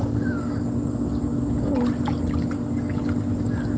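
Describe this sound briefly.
Gentle lapping and small splashes of pool water as a swimmer moves slowly.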